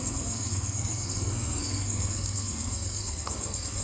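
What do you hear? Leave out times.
Crickets chirping in a steady, high, evenly pulsing trill over a low background hum, with a few faint clicks.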